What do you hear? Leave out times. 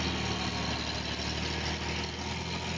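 Sonalika DI 50 RX tractor's diesel engine running steadily under load as it works through a flooded, muddy paddy field.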